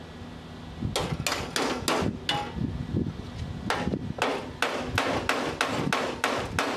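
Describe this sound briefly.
A hammer striking sheet steel with sharp, ringing metallic blows.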